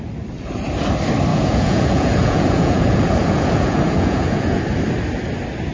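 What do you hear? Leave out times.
Sea waves breaking on a sandy beach.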